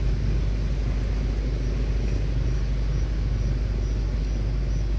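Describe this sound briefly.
Steady low rumble of outdoor background noise.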